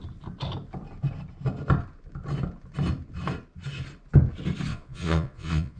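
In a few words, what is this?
pedal drive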